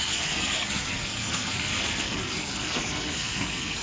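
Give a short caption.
Automatic carton packaging machinery running with a steady hiss-like mechanical noise, broken by a few sharp clicks from its mechanisms.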